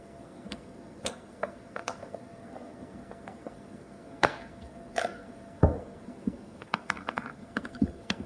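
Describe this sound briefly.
A few scattered sharp taps and a dull thump.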